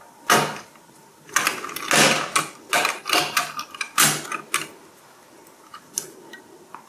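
Metal clicks and scrapes of an LGA 1151 CPU socket's load plate and retention lever being lowered and latched over an Intel Core i5-6500. A run of sharp clicks and knocks lasts about four seconds, followed by a few faint ticks.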